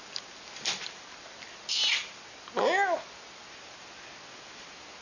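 A nearly 19-year-old ginger cat gives one short meow that rises and falls in pitch, about three seconds in. A faint click and a brief rustle come before it.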